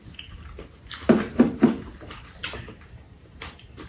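Eating noises at a table: three short, sharp mouth sounds close together about one and a half seconds in, then a few fainter ones.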